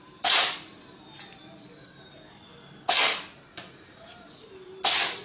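Domestic cat sneezing three times: short, sharp sneezes, the first about half a second in, then two more roughly two and a half and two seconds apart.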